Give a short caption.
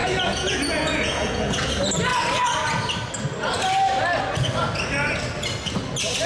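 Basketball game sounds in a gym: a basketball bouncing repeatedly on the hardwood court, with players and spectators calling out, echoing in the large hall.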